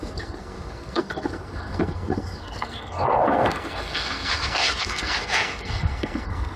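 Dry sticks and twigs being handled and laid on a pile: scattered knocks and snaps, a louder crackling rustle about three seconds in, then a run of rustling and crackling.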